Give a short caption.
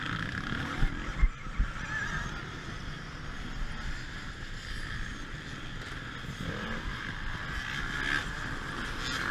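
A pack of petrol dirt bikes running and revving close by, their engine notes rising and falling, with wind and tyre-on-dirt noise.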